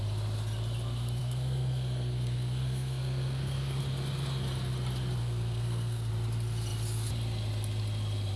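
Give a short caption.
Side-by-side utility vehicle's engine running while it drives, a loud low hum that shifts up and down in pitch several times as it speeds up and slows.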